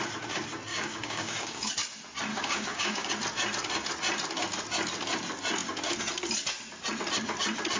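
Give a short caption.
5 HP Galloway round rod hit-and-miss engine running: a fast, steady mechanical clatter from the engine and rig.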